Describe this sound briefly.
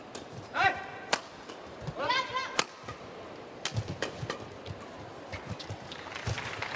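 Badminton rally: sharp cracks of rackets striking the shuttlecock.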